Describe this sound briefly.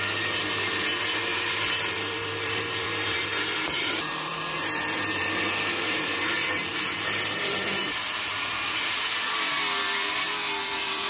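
A brushless cordless mini circular saw running at full speed and cutting through a white panel, its steady motor whine changing with the load as the blade works through the cut.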